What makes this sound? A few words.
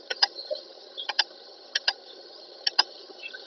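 computer mouse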